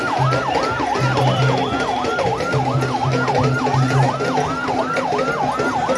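A yelping siren sweeping rapidly up and down in pitch, about three or four sweeps a second, over the noise of a large marching crowd.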